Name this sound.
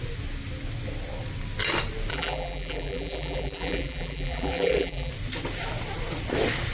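stir-frying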